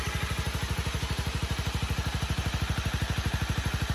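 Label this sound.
motorcycle engine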